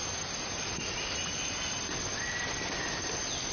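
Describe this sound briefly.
A chorus of insects makes a steady, high-pitched drone in a grassy field. A few short chirps break in now and then.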